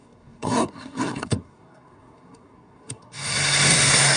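Cordless drill spinning up and boring through the plastic floor of a crate, a steady motor whine over the bit's cutting hiss, lasting just over a second near the end.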